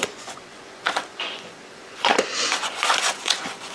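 Paper pages of a folded book being handled: a few light taps, then from about halfway a stretch of rustling and small clicks as the book is lifted and its pages shifted.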